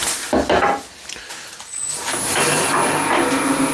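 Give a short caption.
Wooden bowl blank being handled and remounted on a lathe: scattered wooden knocks, clicks and rubbing.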